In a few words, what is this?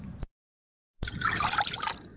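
water splashing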